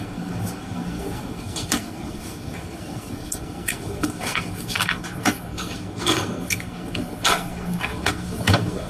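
Scattered sharp clicks and knocks of plastic pitchers and a plastic bag being handled at a food stall counter, over a steady low hum.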